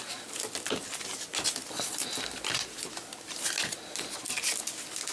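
Trading cards being thumbed through one at a time in the hand, a faint tick or snap as each card is slid off the stack, irregularly about every half second to a second, the sharpest about three and a half seconds in.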